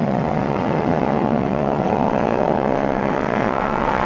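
Several motorcycle engines revving together as a pack of bikes pulls away from a standstill, their pitch rising near the end.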